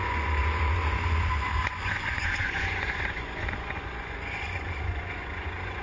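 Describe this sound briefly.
Go-kart engine running hard, heard from a camera mounted on the kart, its pitch dipping and rising again as the driver lifts and gets back on the throttle through the corners.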